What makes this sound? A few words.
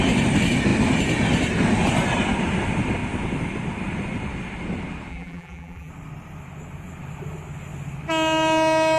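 train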